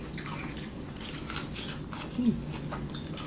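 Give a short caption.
Close-up mouth sounds of people chewing lo mein noodles and orange chicken, with scattered light clicks of forks on the plate.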